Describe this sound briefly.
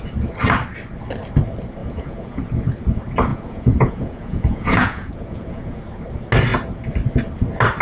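A chef's knife cutting Granny Smith apples on a wooden cutting board, the blade knocking against the board in irregular strokes as the apples are halved and cored.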